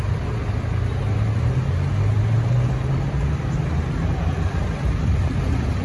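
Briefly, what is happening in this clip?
Road traffic going by: a steady low rumble of car engines and tyres, swelling as vehicles pass.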